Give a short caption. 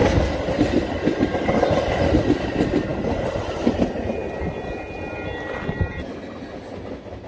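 Metra commuter train's stainless-steel bilevel passenger coaches rolling past close by.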